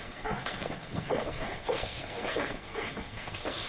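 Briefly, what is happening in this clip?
Nursing puppies making a string of faint, short squeaks and whimpers while they feed.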